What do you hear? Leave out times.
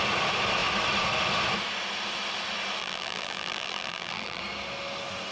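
Diesel locomotive idling with a steady hum and several fixed tones.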